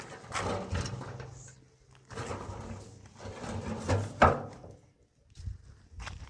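A brush scraping and scrubbing over a coated metal barrel in uneven strokes, with a few sharp knocks, the loudest a little past halfway.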